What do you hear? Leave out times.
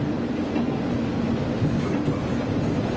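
Sanriku Railway diesel railcar running along the line, heard from inside the car: a steady engine drone with the rumble of wheels on the rails and a few clacks over the track.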